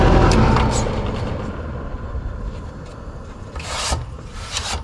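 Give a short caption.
Lennox heat pump outdoor unit running with its newly replaced condenser fan motor: a steady hum and fan rush that sounds smooth.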